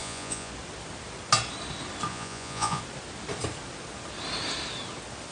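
Pliers working the mounting nut on a clock mechanism's centre shaft against a steel saw-blade clock face: a few sharp metal clicks and clinks, the loudest about one and a half seconds in.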